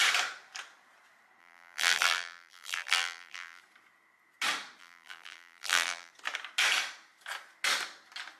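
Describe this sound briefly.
Homemade cardboard model car being handled and folded by hand: about a dozen sharp, irregular creaks, clicks and knocks from its hinged cardboard frame and wheels against the tile.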